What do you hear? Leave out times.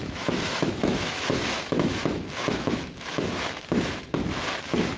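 Aerial fireworks display.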